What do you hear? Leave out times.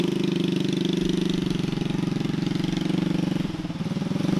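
Predator 212 single-cylinder four-stroke engine on a mini chopper motorcycle, ridden toward the microphone and growing louder as it nears.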